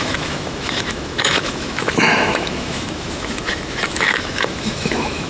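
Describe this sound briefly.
Handling a small axe and its webbing belt pouch: scattered rustles of fabric and straps and light clicks as the covered axe head is worked into the holder.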